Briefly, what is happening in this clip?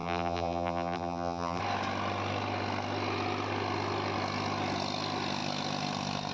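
Tractor diesel engine running steadily at constant speed while pulling a 9x9 disc harrow through ploughed soil, its note holding without dropping under the load.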